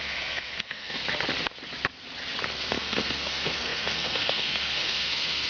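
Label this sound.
steam locomotive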